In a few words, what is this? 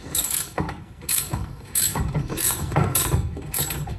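ratchet wrench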